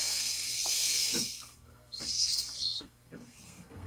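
Two faint, breathy hisses, like air exhaled through the mouth or nose close to a headset microphone: the first lasts about a second and a half, the second is shorter, about two seconds in, with a slight whistle in it.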